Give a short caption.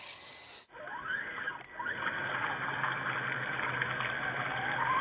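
The electric motor and gear drive of a scale RC crawler whine, rising and falling in pitch with the throttle, as it drives through muddy water with some splashing.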